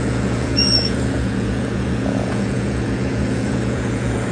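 Small aquarium pump motor humming steadily, a low even drone.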